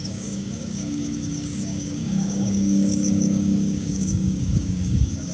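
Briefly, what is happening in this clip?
Insects chirping continuously in a high, fast trill over a faint low hum.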